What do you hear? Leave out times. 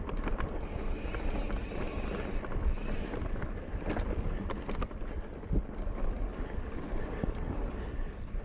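Mountain bike rolling over dirt singletrack: tyre noise and rumble from the trail, with frequent sharp knocks and rattles from the bike over bumps, and wind on the microphone.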